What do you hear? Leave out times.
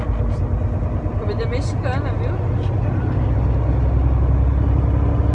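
Semi-truck tractor heard from inside the cab while driving: a steady low engine and road rumble.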